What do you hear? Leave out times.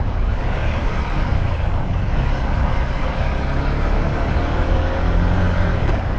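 KTM 390 Adventure's single-cylinder engine running steadily as the motorcycle rides along, mixed with a steady rush of wind and road noise.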